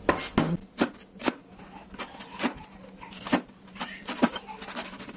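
Kitchen knife slicing green chillies on a chopping board: a string of sharp, irregular taps, about two a second, as the blade comes down on the board.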